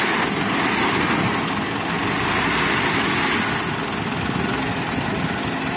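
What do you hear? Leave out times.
Engines of a light dump truck and an excavator running while the truck's raised bed tips out a load of soil.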